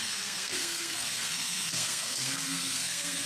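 Pork pieces sizzling as they fry in oil in a pan, stirred with a spatula that scrapes across the pan a few times.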